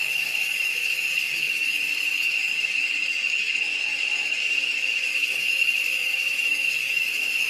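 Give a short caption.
Steady high-pitched insect chorus, a continuous shrill trilling.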